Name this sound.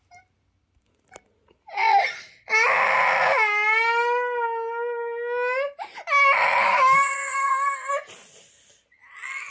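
child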